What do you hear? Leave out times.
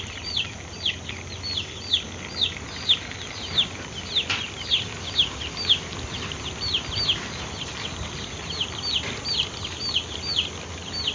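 Chicks peeping.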